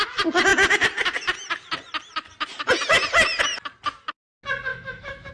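Exaggerated giggling laughter in quick pitched bursts, stopping abruptly about four seconds in. After a short silence, a different, steadier pitched sound begins.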